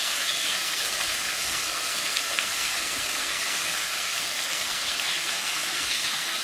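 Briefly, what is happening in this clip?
Steady rushing of a running stream.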